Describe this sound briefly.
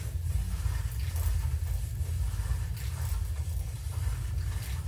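Electroacoustic collage playing back: a steady, dense low rumbling drone with faint clicks above it, built from layered, processed recordings of a historic laundry mangle turning ceaselessly.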